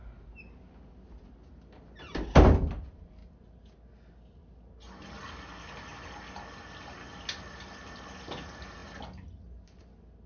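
A loud thump about two seconds in, then a bathroom sink tap running in a steady stream for about four seconds before it stops.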